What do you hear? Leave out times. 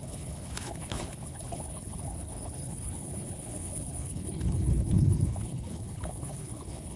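Shallow stream trickling over rocks.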